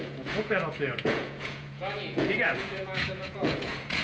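Indistinct talking voices, with a steady low hum underneath.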